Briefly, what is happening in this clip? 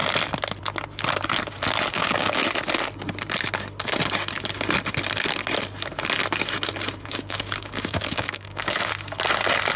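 Plastic bag and foil wrappers of Witor's Il Boero chocolates crinkling and rustling as they are handled, cut open and unwrapped.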